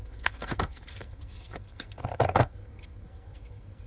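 Paper and card being handled at a desk with a pen: a few soft clicks and rustles, then a louder, brief rustle about two seconds in.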